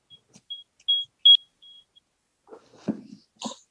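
A run of short, high-pitched chirps, all at one pitch, two or three a second, fading out about two seconds in. Soft handling noise follows near the end.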